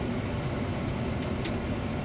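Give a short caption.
Steady rumble and hiss of a Setra coach's engine and tyres on the road, heard from inside the cabin.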